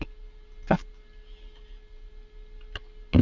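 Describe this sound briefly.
Computer mouse clicks and keyboard key presses while working at a computer: about a dozen short, sharp clicks at irregular intervals, some in quick clusters of two or three. A faint steady tone hums underneath.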